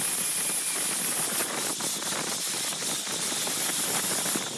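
Angle grinder with a sanding disc running and sanding the flat epoxy-resin and bamboo-chopstick top of a vase: a steady hiss of abrasive on the surface with a high motor whine, dying away near the end.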